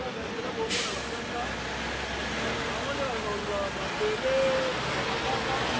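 Heavy diesel truck approaching slowly, its engine growing steadily louder, with a sharp hiss of air brakes about half a second in.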